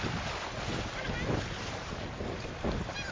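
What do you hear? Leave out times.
Wind buffeting the microphone over choppy water lapping and splashing against wooden pilings.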